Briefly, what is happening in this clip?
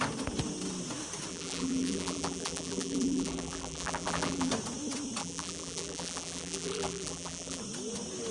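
Buchón Granadino pouter pigeons cooing over and over, an unbroken string of short rising-and-falling coos, with a few sharp clicks and a steady high hiss behind.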